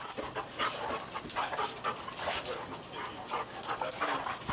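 Two dogs playing tug-of-war with a rope toy, making a run of short, irregular breathy sounds as they pull and scuffle.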